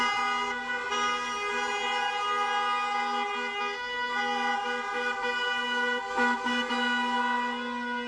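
Several car horns held down at once, making a steady blaring chord that briefly dips about six seconds in.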